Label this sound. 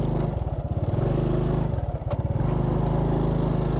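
motorbike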